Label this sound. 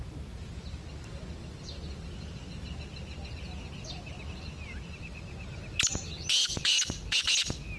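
francolin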